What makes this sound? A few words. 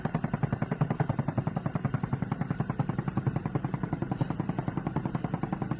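gunfire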